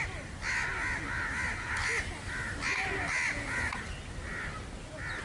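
Birds calling with harsh, rapid, repeated cries that run on without a break, with a couple of sharp clicks about two and a half and three and a half seconds in.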